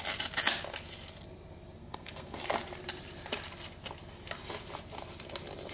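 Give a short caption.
Thin clear plastic tub of wasabi-coated peanuts being handled and opened, its plastic and peeled-back lid film crackling and crinkling in irregular bursts.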